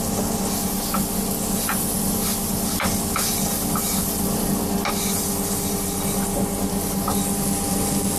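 Butter melting and faintly sizzling in a frying pan, stirred with a wooden spatula that knocks lightly on the pan about six times, loudest around three and five seconds in. A steady low hum runs underneath.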